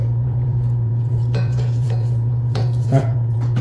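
A cockatoo's beak clicking a few times, sharp and brief, as it tastes a sunflower. A steady low hum runs underneath.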